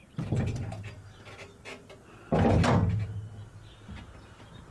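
Curtis aluminum tractor canopy being handled on its ROPS mount: a knock about half a second in, then a loud metal clunk about two and a half seconds in as the canopy is seated in its brackets.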